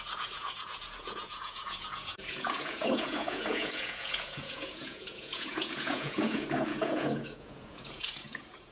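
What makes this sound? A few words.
toothbrush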